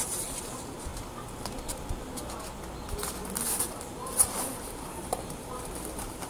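Red micro-corrugated paper and a cardboard base rustling and crinkling as hands press and shape them, with a few light taps and clicks, the sharpest about four and a half seconds in.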